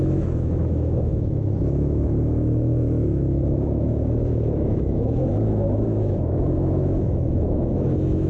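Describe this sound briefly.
Small single-cylinder off-road engine running up close under the onboard camera, its pitch rising and falling with the throttle through the turns of a dirt track.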